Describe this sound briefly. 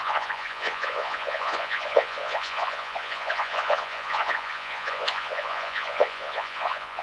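Tap water running and splashing into a ceramic washbasin as hands are rinsed and rubbed under the stream, with a few sharp knocks.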